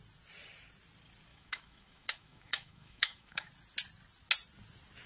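A person kissing a cat: a series of about seven short kissing smacks, roughly two a second.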